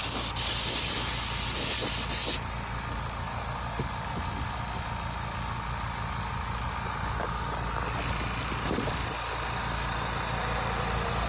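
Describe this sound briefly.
Air-fed paint spray gun hissing as it sprays.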